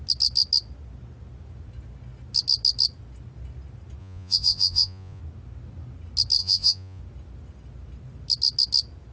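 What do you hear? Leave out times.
알락귀뚜라미 cricket (Loxoblemmus arietulus) calling at 24 °C.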